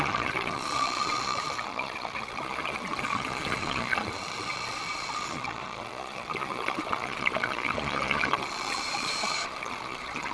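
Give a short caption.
Scuba regulator breathing, heard underwater through a GoPro's housing.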